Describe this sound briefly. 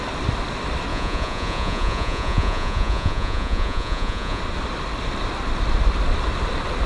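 Mountain stream rushing and splashing over boulders in small cascades, a steady water noise, with occasional low rumbles.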